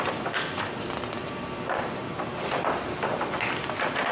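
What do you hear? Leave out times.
A handful of soft, irregularly spaced knocks and clicks over low room hiss.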